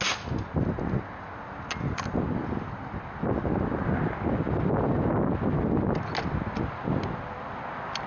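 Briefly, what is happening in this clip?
Pellet gun shots.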